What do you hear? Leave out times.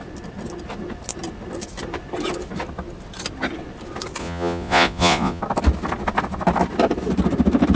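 Scattered, irregular clicks, taps and light scrapes of a small hand tool and screws against the metal case of an EIP 575 microwave frequency counter as its corner stickers and cover screws are taken out.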